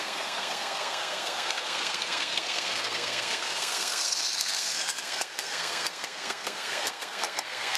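O gauge tinplate model train running on tinplate track: a steady metallic rattling hiss of wheels on the rails. It breaks into a quick run of sharp clicks from about halfway through, as the coaches pass close by.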